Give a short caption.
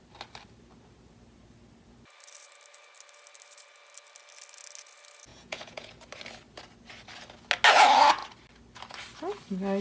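Handling noise from an EVA foam bracer with a glued-in zipper: faint rubbing and small clicks.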